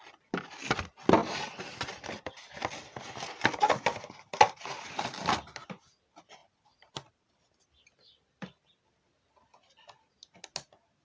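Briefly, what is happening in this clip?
Packaging of a boxed fashion doll being handled: rustling and scraping of the cardboard box and insert with sharp clicks, in bursts separated by quieter pauses. The longest burst comes first.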